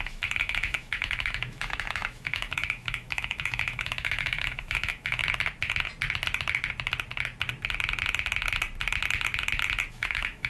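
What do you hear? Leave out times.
Typing on a mechanical keyboard fitted with Aflion Fog light tactile switches (63 g actuation, slight bump), with a fairly deep sound.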